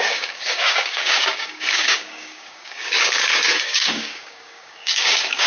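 Plastic snack wrapper crinkling in repeated bursts as it is handled and torn open. The loudest burst comes about three seconds in.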